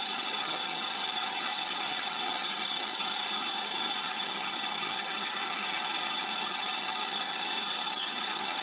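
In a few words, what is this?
steam locomotive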